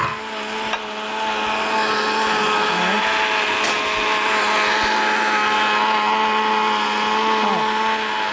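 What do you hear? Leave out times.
Electric countertop blender running steadily, blending a liquid cake batter of eggs, milk, sugar and melted ghee.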